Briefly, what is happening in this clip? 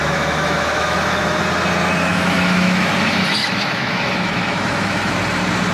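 Toyota Land Cruiser HJ45's newly fitted engine running steadily under way after a shift into third gear, heard from inside the cab over road noise.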